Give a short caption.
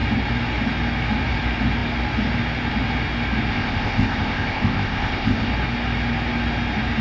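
CNC router spindle running at high speed, drilling holes in a copper-clad circuit board: a steady high whine over constant machine noise, with a low hum that cuts in and out.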